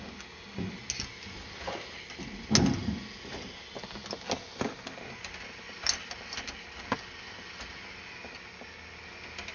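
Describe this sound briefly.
K'nex slider ball lift running: irregular sharp plastic clicks and clacks as the balls and lift parts knock.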